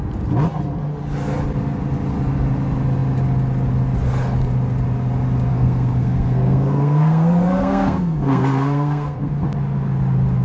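Lamborghini Gallardo LP560-4's 5.2-litre V10 with an Armytrix exhaust, heard from inside the cabin while driving. It runs at a steady pitch with a short rise just after the start. About two-thirds of the way in the revs climb for a second or so, then drop back quickly and settle steady again.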